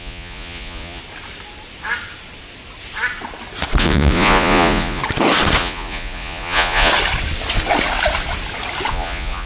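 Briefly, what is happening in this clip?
Pond water splashing as a cast net is hauled up out of the water.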